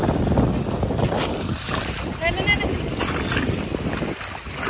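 Wind buffeting a phone microphone, with handling rustle and choppy bay water washing against a rocky shoreline; a short voice cuts in about two and a half seconds in.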